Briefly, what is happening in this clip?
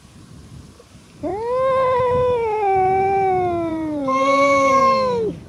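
Stray cat yowling in a territorial standoff with another cat.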